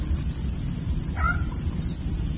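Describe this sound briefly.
Steady, high-pitched chorus of crickets and other insects over a low background rumble.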